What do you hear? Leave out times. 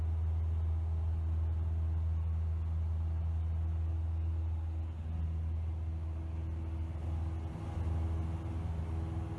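Single-engine light aircraft's piston engine and propeller running steadily, heard from inside the cockpit as a loud, constant low drone.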